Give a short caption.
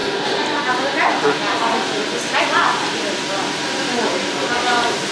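Restaurant dining-room noise: a steady hubbub of room sound and voices, with a few short spoken phrases, one of them "好吃" ("tasty").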